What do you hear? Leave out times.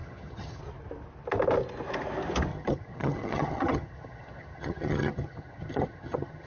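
Plywood slide-out bed platform being folded away.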